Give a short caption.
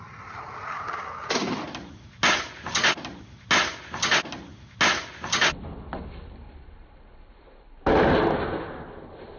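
Skateboard on concrete: wheels rolling and a string of sharp clacks as the board pops and lands.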